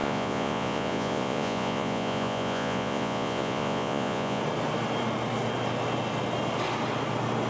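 Steady, loud drone of power plant machinery: an even mechanical hum with a low tone under a wide hiss, unchanging throughout.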